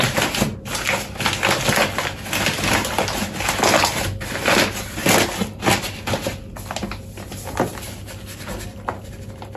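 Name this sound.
paper bag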